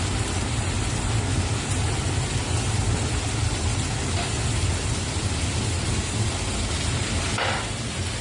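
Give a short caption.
Julienned carrots frying in hot oil in a large kazan at the zirvak stage of plov, a steady sizzle over a low hum.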